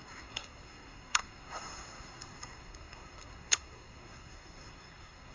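Sharp clicks over a low steady rumble. The two loudest come about one and three and a half seconds in, with a few fainter ones between.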